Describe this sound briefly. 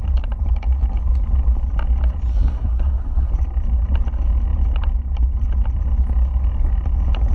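Mountain bike rattling and clattering over a rough dirt trail descent, with many short knocks and clicks, over a loud steady low rumble of wind buffeting the handlebar-mounted action camera's microphone.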